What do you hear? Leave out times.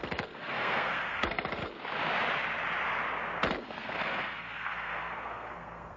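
M16-type rifle fire on a firing range.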